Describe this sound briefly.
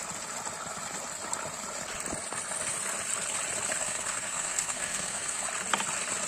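Water gushing steadily from a pipe outlet and splashing onto the ground and over goat intestines being rinsed by hand.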